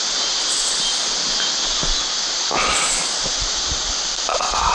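Steady high hiss of an evening insect chorus. From about two seconds in it is broken by a few knocks and rustles from the camera being handled and moved.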